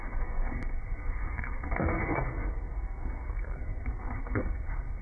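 A dog chewing a chicken nugget from a hand and licking the fingers: short mouth smacks and clicks, with two sharper smacks close together a little under two seconds in.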